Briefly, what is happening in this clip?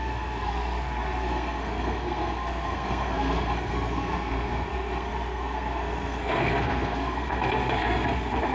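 Daewoo wheeled excavator's diesel engine running steadily at a dirt dig.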